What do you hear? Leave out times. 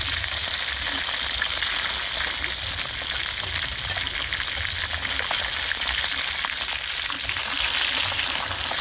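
Fish frying in hot oil.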